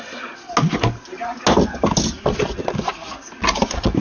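Packing tape on a cardboard box being slit with a blade and the box being handled and opened: a run of irregular sharp scrapes, taps and knocks on cardboard.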